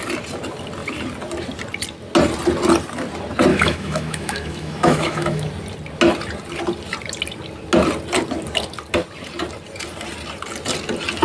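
Metal ladle stirring a thin coconut-milk mixture in a stainless steel pot. The liquid swishes softly, and the ladle knocks against the pot every second or two.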